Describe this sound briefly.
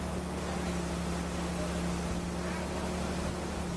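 Wheeled excavator's diesel engine running steadily while its hydraulic arm works the bucket, with small shifts in engine pitch now and then.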